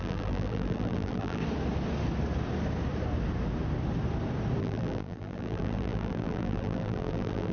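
City street traffic: cars, a bus and a Toden Arakawa Line streetcar passing, heard as a loud steady rumble. There is a short high squeal about four and a half seconds in.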